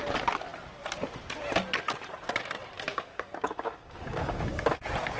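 Skateboards on concrete: wheels rolling with sharp clacks of boards striking the ground and ledges, the loudest snaps about one and a half seconds in and about four and a half seconds in.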